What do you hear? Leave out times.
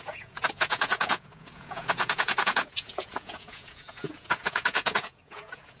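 Hammer tapping nails into the softwood slats of a wooden frame.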